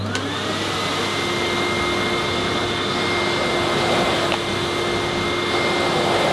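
Miele S228i cylinder vacuum cleaner switching on: its motor whine rises in pitch over about the first second, then runs steadily at full suction as the floor nozzle is pushed over carpet.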